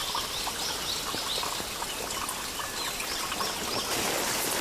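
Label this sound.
bird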